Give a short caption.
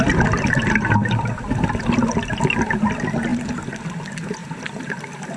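Underwater camera audio of scuba divers breathing from open-circuit regulators.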